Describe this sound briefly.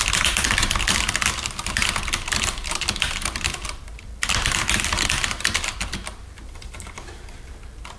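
Typing on a Durgod Taurus K320 mechanical keyboard with Cherry MX Red switches: a dense stream of key clacks in runs.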